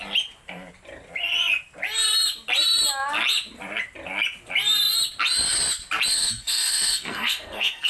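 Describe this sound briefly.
Ten-day-old piglet squealing loudly in a rapid series of high-pitched shrieks while it is held for a vitamin injection, a typical distress response to handling.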